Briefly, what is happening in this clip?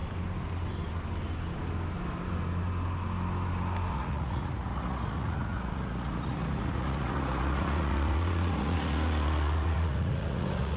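Street traffic close by: car engines running and passing.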